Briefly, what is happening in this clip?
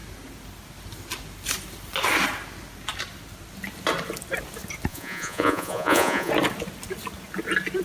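An Asian elephant crushing and chewing a whole watermelon: irregular crunches of the rind and wet squelches of juice.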